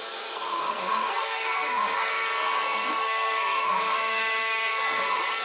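Homemade desktop CNC mill engraving: a steady high spindle-motor whine, with the stepper motors humming in tones that slide up and down in pitch as the axes speed up and slow down.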